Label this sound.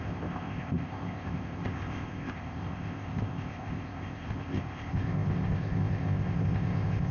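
car interior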